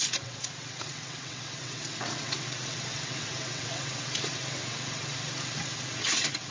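Steady sizzle from food cooking on a barbecue grill, with crackly rustles of aluminium foil and a plastic container as cheese curds are dropped by hand onto fries in an open foil pack. The crackles come just after the start and again about six seconds in, with a few small ticks between.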